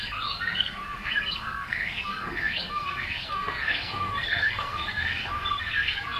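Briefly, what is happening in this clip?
Great Cormorant chicks begging in the nesting colony: a dense, continuous chorus of short, high, squeaky calls repeated over and over.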